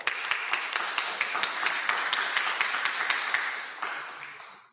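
Audience applauding, starting all at once and fading out near the end.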